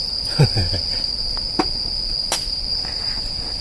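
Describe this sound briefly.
Night insects trilling: one steady, high-pitched trill with no break.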